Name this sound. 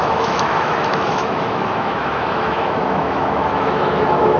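engine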